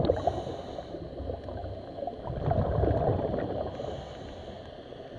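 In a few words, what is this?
scuba bubbles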